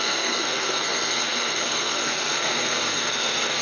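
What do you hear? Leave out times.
Electric food chopper grinding walnuts.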